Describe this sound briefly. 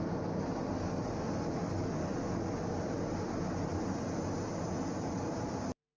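A steady, dense roar of aircraft in-flight noise, heaviest in the low end.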